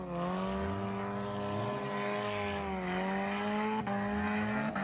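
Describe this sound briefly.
Several compact-car demolition-derby engines revving up and down over and over, their pitches rising and falling against each other, with sharp bangs of car-on-car hits now and then.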